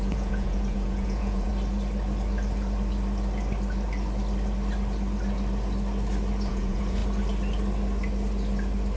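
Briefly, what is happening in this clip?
Reef aquarium equipment running: a steady pump hum under continual trickling and dripping water.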